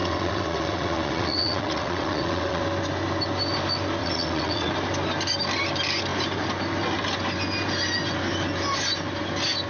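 New Holland E385 crawler excavator running, its diesel engine giving a steady low hum under a held mid-pitched tone. High squeaks and metallic clicks come and go from about a second in, as steel tracks squeal and clank when the machine moves on its crawler tracks.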